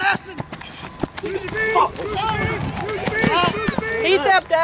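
Men's voices shouting and calling out on a playing field, several overlapping, with a few short knocks in between.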